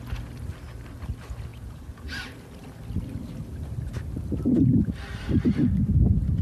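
Wind buffeting the microphone outdoors by open water, a gusty low rumble that grows stronger in the second half.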